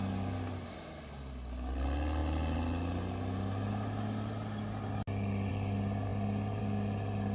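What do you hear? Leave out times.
CAT D6R XL bulldozer's diesel engine working under load, with a regular pulsing in its note.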